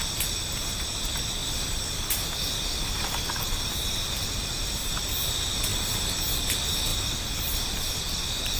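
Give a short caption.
Chorus of night insects: several steady, high-pitched trills at different pitches running together without a break, with a few faint scattered clicks.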